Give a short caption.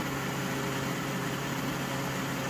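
Electric countertop blender running steadily.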